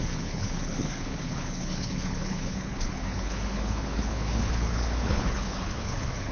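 Car driving slowly in traffic, heard from inside the car: a steady low engine and road rumble that swells for a few seconds past the middle.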